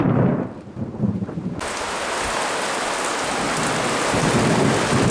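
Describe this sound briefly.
Heavy thunderstorm: a downpour gives a steady, even hiss.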